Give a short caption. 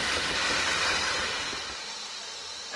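Steam locomotive LMS Black Five 45337 running past close by.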